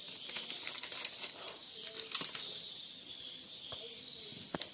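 Dry grains pattering from a torn plastic packet into a plastic bowl, with light crinkling of the packet, over a steady high-pitched tone.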